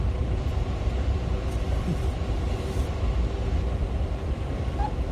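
Amtrak passenger train rolling along the track, a steady low rumble with a faint hum, heard from aboard the train.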